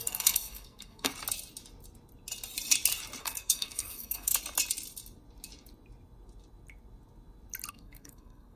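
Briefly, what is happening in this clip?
Metal spoon stirring a drink in a metal basin, clinking and scraping against the sides in several bouts.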